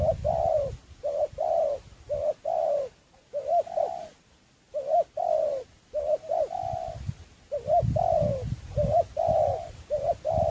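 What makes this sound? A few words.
dove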